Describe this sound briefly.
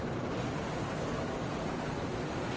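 Loud steady hiss of industrial spraying.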